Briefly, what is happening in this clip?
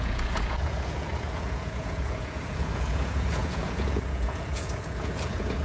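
A 4x4 camper driving on a gravel road: a steady low engine and road rumble.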